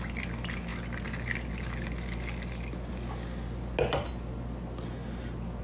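Chocolate milk drink poured from a can into a glass over ice, a quiet trickle. About four seconds in come two or three sharp clicks.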